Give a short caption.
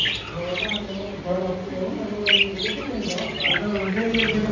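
Budgerigars and cockatiels in an aviary chirping and squawking: many short, high calls, scattered and overlapping.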